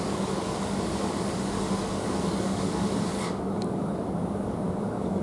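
Steady running noise inside a moving passenger train carriage, a low hum under a hiss; the hiss cuts off suddenly about three seconds in, leaving the hum.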